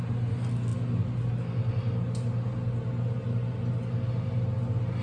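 Steady low rumble of a car interior while driving, an unchanging drone of engine and road noise.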